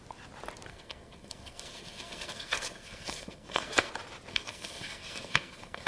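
Markers scratching and rubbing across folded paper as two people colour, a Copic alcohol marker and a water-soluble brush marker, with a few light clicks and taps in the second half.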